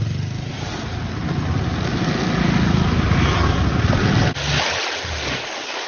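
Motorcycle engine running as the bike rides off, with wind rushing over the microphone. About four and a half seconds in, the sound cuts abruptly to quieter, gusty wind buffeting from riding.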